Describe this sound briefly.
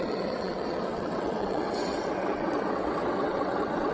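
Simulated diesel truck engine from a miniature RC truck's sound unit, idling and revving.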